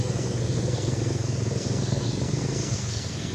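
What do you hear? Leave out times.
A motor engine running steadily.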